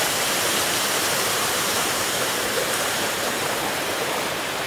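Steady rush of water leaking through and under the lock gates, pushed by the difference in level between the upper and lower water.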